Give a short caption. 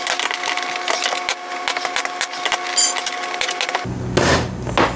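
Manual staple gun driving staples through vinyl into a plywood seat board: a rapid, dense run of sharp clicks and snaps over a steady background tone.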